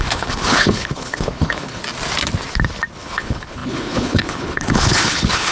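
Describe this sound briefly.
A hiker's footsteps and shoe scrapes on rock during a climb: irregular clicks, knocks and scuffs, with stretches of rustling in between.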